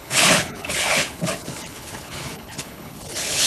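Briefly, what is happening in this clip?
Hands kneading fresh egg pasta dough on a floured tray: soft, irregular rubbing and scraping of dough and floury hands.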